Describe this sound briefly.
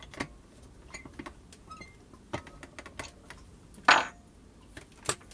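Scattered small clicks and knocks of tools and parts being handled at a workbench.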